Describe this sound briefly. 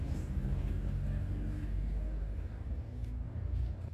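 A steady low rumble, with a few light knocks as wood-grain particleboard cabinet panels are handled.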